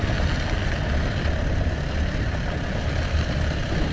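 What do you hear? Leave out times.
Steady low rumble of vehicles driving on a gravel road: engine and tyre noise.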